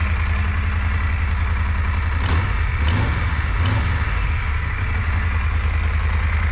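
Moto Guzzi Griso 1200 8V's air-cooled transverse V-twin idling while warming up, given a few quick throttle blips about two seconds in before settling back to idle.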